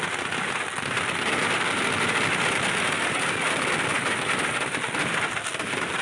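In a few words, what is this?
firecrackers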